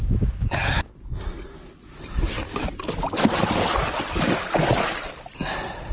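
A big musky thrashing in a landing net at the side of the boat, splashing water in irregular bursts through the middle of the stretch. Before that come knocks and a brief rattle of gear being handled in the boat.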